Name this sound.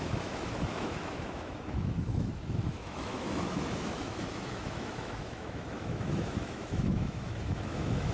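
ocean waves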